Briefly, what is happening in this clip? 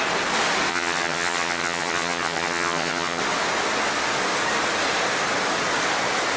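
Floodwater torrent rushing down a street, a steady loud roar of churning water.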